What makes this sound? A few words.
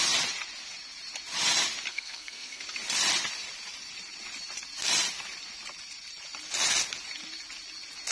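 rattan cane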